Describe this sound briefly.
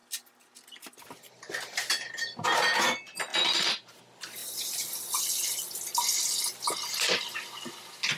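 Dishes and cutlery clinking and clattering as they are handled at a kitchen sink, in a string of separate knocks.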